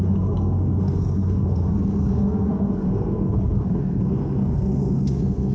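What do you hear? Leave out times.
Nissan Fuga 350GT's 3.5-litre V6 and tyres heard from inside the cabin while cruising on a wet road: a steady low drone and rumble whose pitch shifts a few times as the speed changes.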